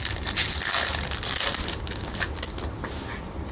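Foil wrapper of a 2023 Bowman Chrome hobby trading-card pack being torn open and crinkled by hand. A quick run of sharp crackles is thickest in the first two seconds, then thins out as the cards come free.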